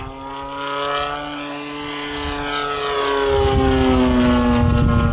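Radio-controlled model airplane's engine and propeller running steadily as it flies past, the pitch climbing slightly and then falling as it goes by, growing louder. Gusty wind rumbles on the microphone in the second half, and the sound cuts off abruptly just before the end.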